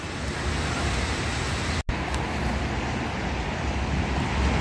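Steady outdoor rumble of distant road traffic, with a brief silent gap about two seconds in.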